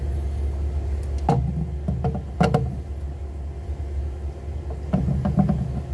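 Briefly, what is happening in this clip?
Channel-lock pliers gripping and turning plastic union nuts on a pool filter tank: several sharp clicks and knocks.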